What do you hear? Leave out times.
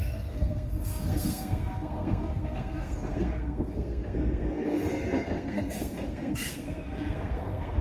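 Hopper cars of a slow-moving CSX coal train rolling past close by: a steady low rumble of steel wheels on rail, with short high-pitched wheel squeals several times.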